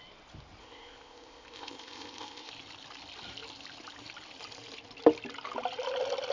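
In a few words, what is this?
running water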